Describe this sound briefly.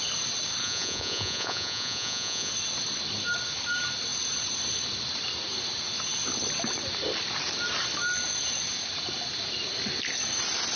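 A steady, high-pitched night chorus of insects.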